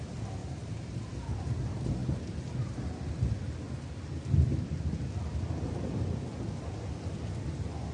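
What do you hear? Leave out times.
Rainstorm: steady rain.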